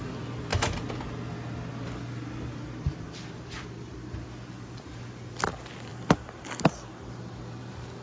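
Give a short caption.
Steady low hum of an RV air conditioner, with a few sharp knocks and clicks scattered through.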